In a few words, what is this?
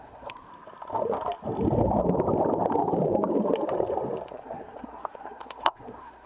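diver's bubbles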